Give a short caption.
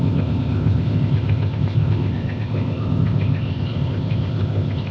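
New Holland 1545 combine harvester running steadily while it cuts rice.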